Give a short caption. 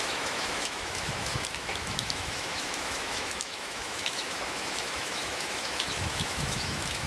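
Steady rain falling on garden foliage and hard surfaces, an even hiss full of many separate drop ticks.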